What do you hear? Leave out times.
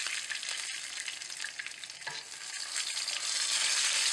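Hot mustard oil sizzling in a nonstick frying pan as fried koi fish are lifted out with a wooden spatula, with a few light taps and scrapes of the spatula.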